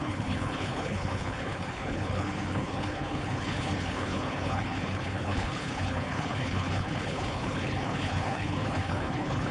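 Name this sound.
boat engine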